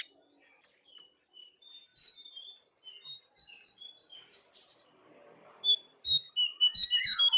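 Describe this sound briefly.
Jongkangan songbird singing: runs of quick high chirps and whistled notes that build into a fast, loud trill, in three bouts with short pauses between them.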